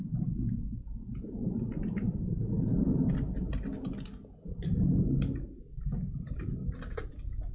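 Computer keyboard typing: scattered, irregular keystrokes with a low rumble underneath.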